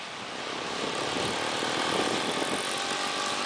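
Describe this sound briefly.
Small motorcycle engine running.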